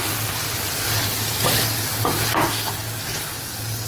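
Chicken and bottle gourd curry sizzling in a steel pot as a wooden spoon stirs it, with a few sharp knocks of the spoon against the pot, the loudest about two and a half seconds in.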